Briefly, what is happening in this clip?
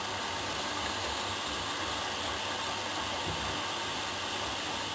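Candy GO4 1274 LH washing machine taking in water.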